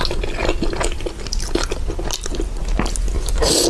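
Close-miked eating sounds: wet chewing and mouth clicks, then a louder slurping bite near the end as a soft, syrup-soaked piece of food goes into the mouth.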